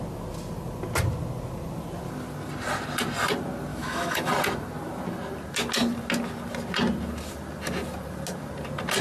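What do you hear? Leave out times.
Small magnetic balls clicking and snapping together as hands fit and pull apart pieces built from them: irregular sharp clicks, sometimes in quick clusters.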